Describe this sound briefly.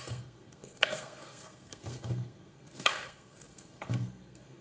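Fried semolina (rava) gulab jamun balls dropped one at a time into warm sugar syrup in a pan: a string of short knocks, plops and clinks from the balls and a steel plate.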